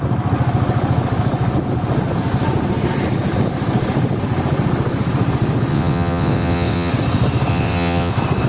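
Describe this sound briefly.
Motorbike running at road speed, heard from the rider's seat: a steady engine and rushing road noise with no break.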